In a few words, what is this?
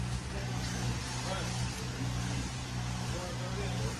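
engine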